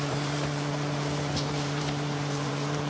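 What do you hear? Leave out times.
Room tone: a steady low hum with a faint hiss, broken only by a couple of faint ticks.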